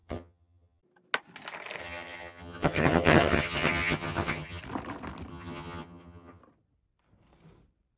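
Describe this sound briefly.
Popcorn poured out of a foil-lined snack bag: the bag crinkles and the popped kernels fall and tick against each other and the container.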